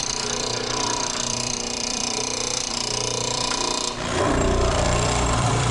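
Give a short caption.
Bullet tilting hollow chisel mortiser running, its half-inch square chisel and auger boring a square mortise into a wooden stair shoe rail.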